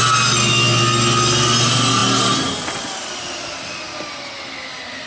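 Electric power tool running steadily, then switched off about two and a half seconds in and winding down to a fading hum.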